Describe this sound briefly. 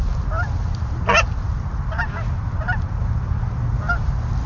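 Canada goose honking.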